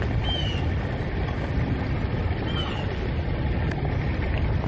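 Steady low outdoor rumble, with two faint short high chirps and a single click.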